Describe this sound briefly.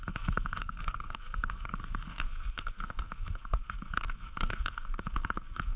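Mountain bike ridden over a rough cross-country trail: constant rattling and quick knocks from the bike, over a low wind rumble on the microphone.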